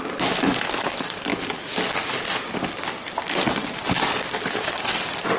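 Plastic shrink-wrap on a cardboard product box crinkling and crackling in irregular bursts as fingers pick at it and pull it off.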